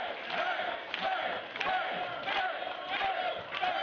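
A man shouting in short, repeated vocal phrases through a microphone and PA, echoing in a large hall, over the noise of a crowd.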